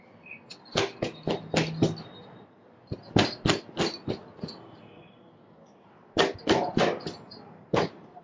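Kurti fabric rustling and swishing as hands bunch and pull it apart, in three short flurries of crisp rustles with quiet gaps between.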